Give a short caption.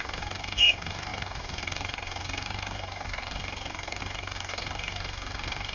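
Kubota MU4501 tractor's four-cylinder diesel engine running steadily under load as it pulls a heavily loaded trolley.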